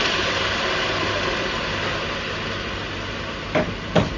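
Blended pepper and onion mix sizzling in hot oil in a pot, the hiss slowly dying down. Two light knocks come near the end.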